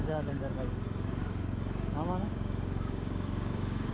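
Bajaj Pulsar NS200's single-cylinder engine running steadily at low revs as the motorcycle is ridden slowly, with a voice talking over it near the start and again about halfway.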